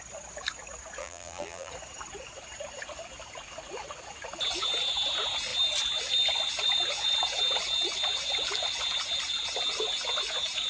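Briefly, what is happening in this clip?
A stream trickling steadily.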